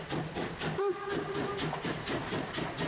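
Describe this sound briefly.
DR class 35.10 steam locomotive 35 1097 pulling away with a passenger train.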